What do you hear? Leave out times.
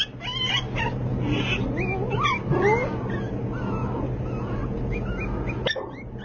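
A litter of young puppies whining and yipping in short, high-pitched, wavering calls, several overlapping, over a steady low hum.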